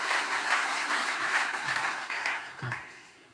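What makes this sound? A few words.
audience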